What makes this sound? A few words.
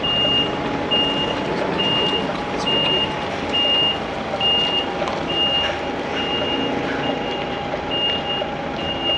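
reversing alarm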